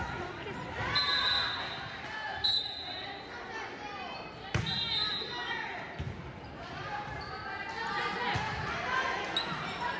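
Volleyball being hit, with a few sharp smacks echoing in a large gym, over the voices of players and spectators calling and chattering. Short high squeaks come in between.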